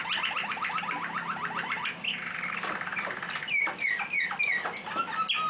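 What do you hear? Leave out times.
Caged canaries singing: long runs of rapid trills and repeated notes with only short breaks, more than one bird overlapping.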